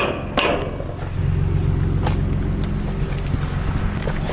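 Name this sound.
truck engine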